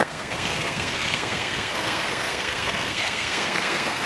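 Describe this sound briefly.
Skis sliding and scraping over groomed snow.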